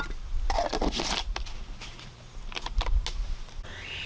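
Handling noise: a quick run of clicks, taps and rustles, like things being handled or shifted by hand. A faint insect buzz comes in near the end.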